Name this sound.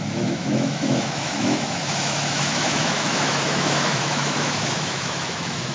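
jeep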